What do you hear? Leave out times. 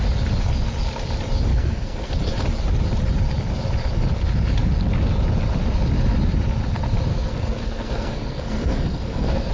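Mountain bike descending a dirt trail at speed: steady wind noise on the microphone and the rumble of the tyres over the ground, with small knocks and rattles scattered through it.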